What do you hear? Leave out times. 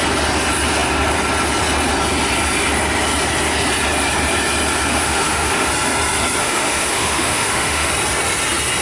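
Dublin and South Eastern Railway 2-6-0 steam locomotive No. 461 and its coaches rolling slowly into a station: a steady rumble of wheels on the rails.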